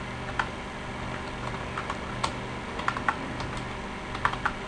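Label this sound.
keyboard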